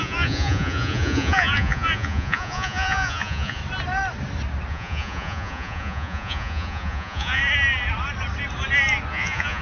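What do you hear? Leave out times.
Distant men's voices calling out across a cricket field over a steady low rumble.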